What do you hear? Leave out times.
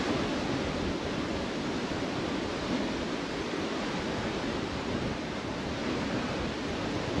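Steady wash of sea surf breaking on a rocky shore, with wind buffeting the microphone.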